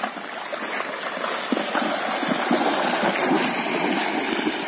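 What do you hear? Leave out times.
Horses wading through a river, the water splashing and churning around their legs in a steady run of small splashes.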